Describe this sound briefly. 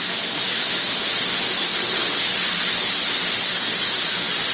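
Shower spray hissing steadily from a running showerhead.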